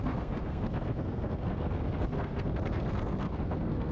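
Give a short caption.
Royal Enfield Meteor 350's single-cylinder engine running at a steady cruise, heard under heavy wind buffeting the microphone at road speed.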